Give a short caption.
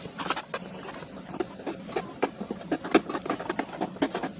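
Irregular light clicks, taps and knocks of plastic and metal coffee-maker parts being handled and fitted together by hand, over a faint steady low hum.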